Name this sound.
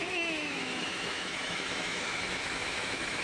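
firework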